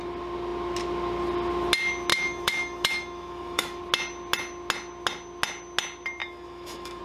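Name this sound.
hammer and anvil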